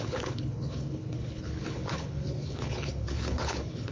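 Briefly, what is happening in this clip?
Stiff photo pages of a ring-bound photobook turned by hand one after another: repeated paper rustles and soft flaps, with low handling bumps.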